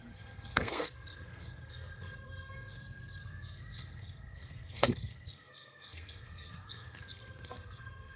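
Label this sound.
chirping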